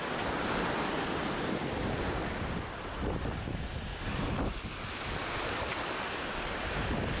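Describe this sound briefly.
Ocean surf breaking and washing up a coral-rubble beach in rough water, in swelling surges, with wind buffeting the microphone.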